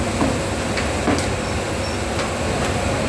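Steady rumbling background noise with a faint constant hum, broken by a single sharp knock about a second in.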